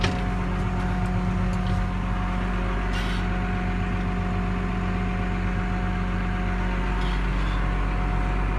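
1999 Case MX170 tractor's diesel engine idling steadily at about 950 rpm, heard from inside the cab, with a few light clicks scattered through.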